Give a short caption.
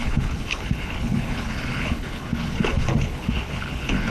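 Kayak paddling: paddle blades dipping and splashing in the water, with scattered sharp clicks and knocks over a steady low rumble.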